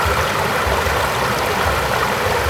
Next to the stream, Small tribe, The frogs chirp, Dog barking
Zoom H2n MS+XY +Sptial Audio